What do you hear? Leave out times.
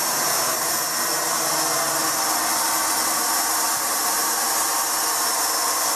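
Electric horizontal band sawmill running with a steady hiss and hum.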